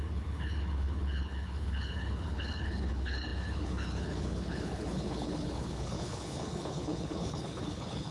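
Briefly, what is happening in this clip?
An Amtrak train rolls past.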